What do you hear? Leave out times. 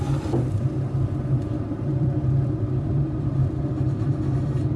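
A steady low mechanical hum.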